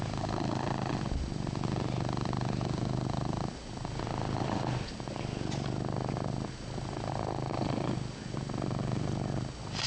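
Domestic cat purring loudly at close range, in steady cycles that swell and ease about every second and a half with each breath in and out. Near the end comes a short burst of rustling and clicks.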